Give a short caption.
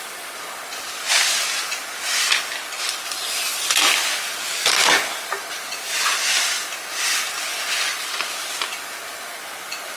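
Bacon frying in a non-stick pan, with a faint steady sizzle and a few sharp crackles.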